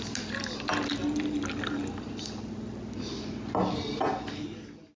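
Sake poured from a bottle over ice cubes in a glass: a faint liquid trickle with several sharp clicks of ice cracking and knocking against the glass, the loudest two near the end. The sound cuts off suddenly just before the end.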